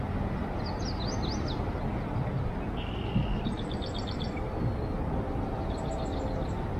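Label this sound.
bird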